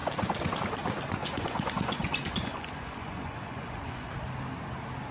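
Quick, irregular light taps and clicks of a cat's paws and claws striking a tablet's glass screen, thinning out about halfway through.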